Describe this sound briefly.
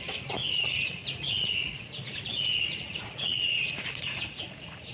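A bird calling over and over.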